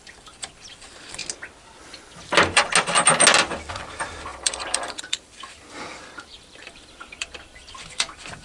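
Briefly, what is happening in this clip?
Gloved hands working a hose and fittings loose on a VW T3 Transporter's 1.6 diesel engine. Scattered clicks, knocks and rattles.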